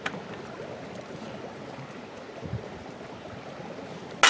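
Steady rush of a flowing creek, with a few faint crackles from a wood campfire and one brief loud noise near the end.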